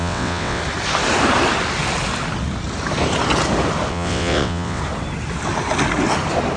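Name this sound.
waves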